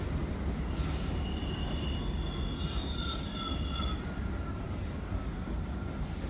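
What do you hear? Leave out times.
An R62A subway train rumbling slowly into an elevated station along the platform, its wheels running over the steel structure.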